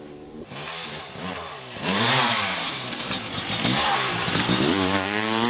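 Fuel-injected Husqvarna TE500 two-stroke dirt bike engine revving in repeated throttle bursts, its pitch rising and falling. It is fairly quiet at first, blips up about one and a half seconds in, and gives its loudest rev near the end.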